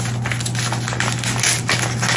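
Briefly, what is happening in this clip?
Shiny gold wrapping paper crinkling and rustling in the hands as a gift is unwrapped.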